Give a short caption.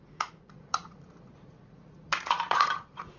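Plastic toy knife sawing through velcro-joined toy fruits, the velcro ripping apart in short rasping bursts. Between them come single clicks and taps of the plastic pieces and knife on a plastic cutting board.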